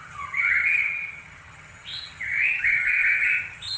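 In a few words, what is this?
bird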